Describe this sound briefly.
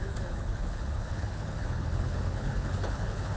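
Street traffic.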